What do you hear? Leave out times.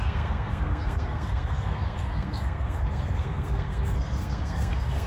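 Soft hoofbeats of a ridden horse moving on grass, with birds singing faintly over a steady low rumble.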